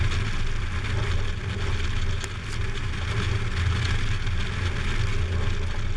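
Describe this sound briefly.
Single-engine light aircraft's piston engine and propeller running steadily.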